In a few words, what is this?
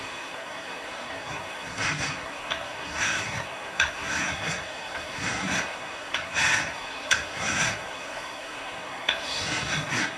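metal file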